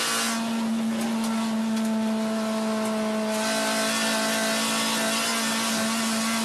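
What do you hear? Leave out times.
Acura Integra Type R's four-cylinder VTEC engine, heard from inside the cabin, running hard at high revs.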